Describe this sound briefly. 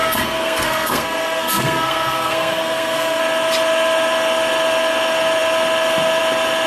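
Electric drive of a metal-forming press running with a steady whine as it presses a thin steel sheet.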